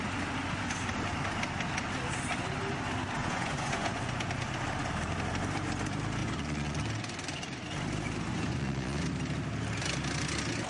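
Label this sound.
vehicle engine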